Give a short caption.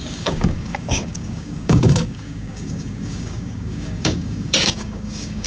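Short knocks and clatter of tools and metal fittings while a roof-mounted solar panel's bracket is undone with a cordless driver.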